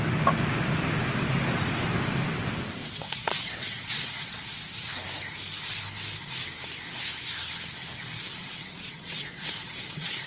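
A steady rushing noise gives way, about two and a half seconds in, to steak frying in a nonstick pan over a portable gas stove: a sizzle with frequent irregular pops and crackles of spitting fat.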